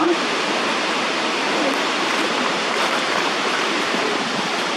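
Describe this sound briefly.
Steady rushing outdoor background noise, even in level throughout.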